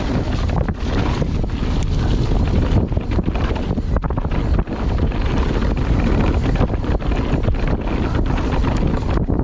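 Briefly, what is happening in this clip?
Wind rushing over the on-bike camera's microphone, mixed with the steady rumble of a Santa Cruz downhill mountain bike's knobby tyres rolling fast over a dirt forest trail.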